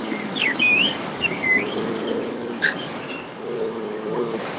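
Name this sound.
bird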